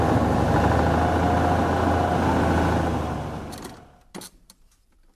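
Propeller aircraft engine running steadily, with a low drone and a higher whine, fading away about four seconds in; after that, only a couple of faint knocks.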